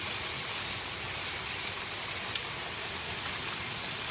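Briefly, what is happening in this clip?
Heavy rain and hail of a severe thunderstorm pouring down: a steady, dense hiss with a few sharp ticks of hailstones striking.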